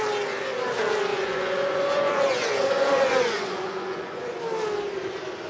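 Endurance racing motorcycles at high revs, passing at speed, their engine note rising and then falling about halfway through.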